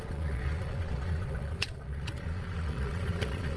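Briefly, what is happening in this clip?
Off-road 4x4's engine running steadily at low revs as the vehicle crawls cautiously through a difficult section.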